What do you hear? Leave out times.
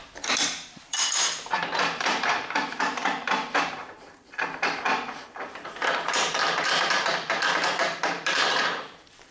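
Metal clanking, rattling and sliding as the old table-saw fence's clamps and fittings are loosened and the fence is worked off the saw's sliding table. The knocks are irregular throughout.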